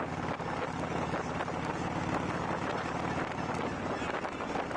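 Motorcycle engine running at a steady cruise of about 64 km/h, its note holding level, under heavy wind rush on the microphone.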